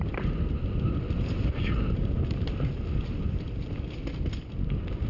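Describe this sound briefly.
Wind buffeting the microphone of a camera on a mountain bike moving fast down a forest singletrack, with scattered clicks and rattles from the bike over bumps in the trail.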